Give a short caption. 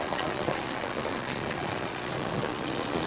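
Steam locomotive moving slowly past on the rails.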